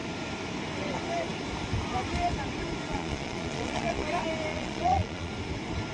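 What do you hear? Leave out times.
Outdoor background noise.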